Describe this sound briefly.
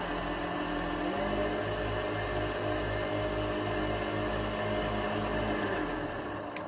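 Small benchtop wood lathe running steadily with a pen blank spinning on the mandrel during the wax-finishing stage.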